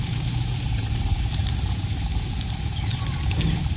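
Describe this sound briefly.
Charcoal embers roasting skewered chicken, with a few faint ticks and crackles over a low steady rumble.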